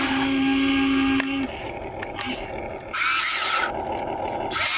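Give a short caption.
Electric motors and gearboxes of a Huina RC excavator whining as the boom, arm, bucket and slewing turntable work. The whine comes in stop-start runs, its pitch rising and falling as each motion starts and stops.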